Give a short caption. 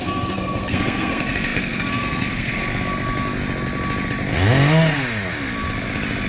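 A construction machine's reversing alarm beeps over and over in an even rhythm, over the steady rumble of a running engine.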